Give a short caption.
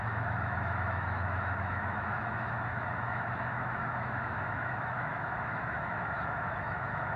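A huge flock of snow geese calling all at once.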